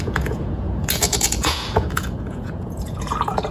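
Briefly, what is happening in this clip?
Glass tumblers set down on a table with a click.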